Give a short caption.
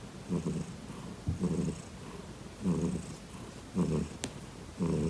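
Grey domestic cat purring loudly and deeply while being stroked.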